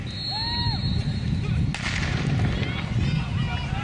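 Outdoor track-meet background: a steady low rumble with faint distant voices, and one sharp crack about two seconds in.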